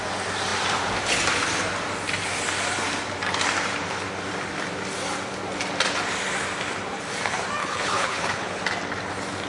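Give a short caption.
Ice hockey game in play: skate blades scraping the ice and repeated sharp clacks of sticks and puck, over a steady low hum.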